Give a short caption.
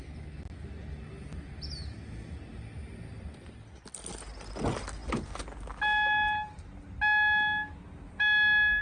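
A car door opening and shutting.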